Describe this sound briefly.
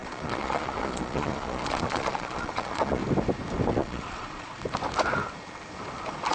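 Bicycle rattling and crunching over a rough dirt trail, with many quick knocks and clicks and wind buffeting the microphone.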